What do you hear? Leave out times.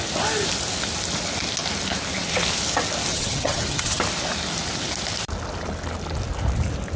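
Onions and spices sizzling in hot oil in a frying pan on a portable gas stove, a steady frying hiss with frequent light clicks and scrapes of a wooden spatula stirring against the pan.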